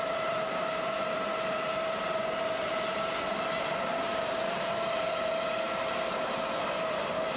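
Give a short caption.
French Navy Dauphin helicopter turning its rotor on the ground, its turbine engines giving a steady high whine over a rushing noise.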